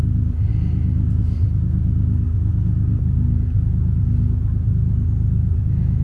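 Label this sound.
engine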